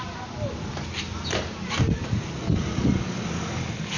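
A football being juggled and bounced: several dull thumps of the ball against feet, body and concrete, mostly in the second half.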